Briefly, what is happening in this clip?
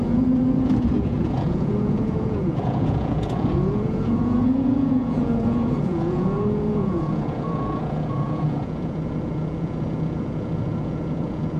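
Heavy diesel machinery heard from inside a telehandler's cab: a steady engine drone with an engine revving up and down again and again as the wheel loader works its bucket.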